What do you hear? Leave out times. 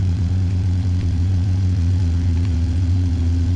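Steady drone of a turboprop airliner's engines and propellers heard inside the cabin: a deep, even hum with a few steady tones, swelling and easing only slightly.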